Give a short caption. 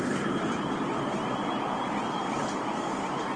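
Low, rushing rumble that slowly dies away, the rolling aftermath of a distant explosion in a city.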